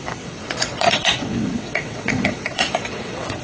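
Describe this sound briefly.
Irregular metal clicks and clinks as the cylinder and small parts of a 72 cc chainsaw are handled and fitted onto the crankcase, with single sharp knocks.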